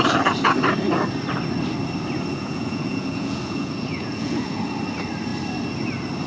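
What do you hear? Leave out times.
Outdoor ambience in the open.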